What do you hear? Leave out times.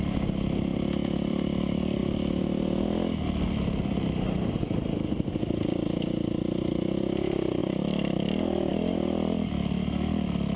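Off-road dirt bike engine being ridden hard.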